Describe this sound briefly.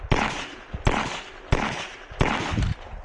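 A pistol fired in a string of shots.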